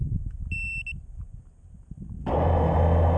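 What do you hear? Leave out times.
Motors of a 6S FPV racing quadcopter, heard from its onboard camera. After a few knocks and a short beep.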